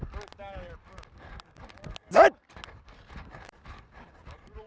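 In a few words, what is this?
air horn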